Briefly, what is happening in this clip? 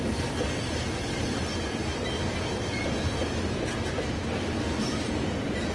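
Covered hopper cars of a freight train rolling slowly past close by: a steady rumble and clatter of steel wheels on the rails.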